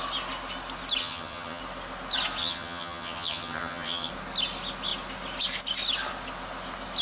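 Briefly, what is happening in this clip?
Small songbirds chirping.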